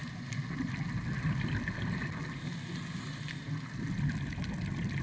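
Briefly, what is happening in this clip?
Scuba diver breathing through a regulator underwater.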